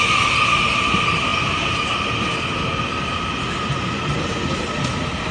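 Taiwan Railways Puyuma Express, a TEMU2000 tilting electric multiple unit, pulling out and running past, with a steady high whine of two tones over the rumble of its wheels on the rails.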